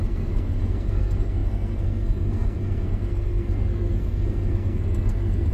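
Combine harvester running, heard from inside its cab: a steady low engine drone with a constant hum of machinery above it, no change in pace.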